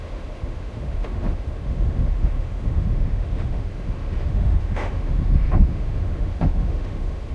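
First-generation Toyota RAV4 running as it pulls up and stands at the kerb, a low uneven rumble with wind buffeting the microphone. A few sharp clicks and knocks come through it.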